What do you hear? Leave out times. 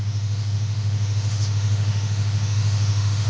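Passenger train approaching and passing close by: a steady low locomotive drone grows louder.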